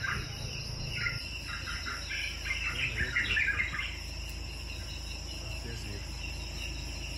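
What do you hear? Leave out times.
Birds calling in three bouts of rapid chirps and trills over a steady, high insect drone.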